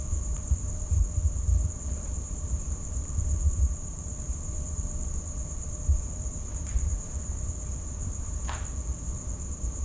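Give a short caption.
A steady, high-pitched chorus of night insects without a break, over a continuous low rumble, with a couple of faint clicks.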